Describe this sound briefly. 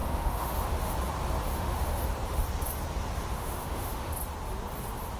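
Summer countryside ambience: insects chirping in short, irregular high-pitched bursts over a steady low rumble, gradually fading out.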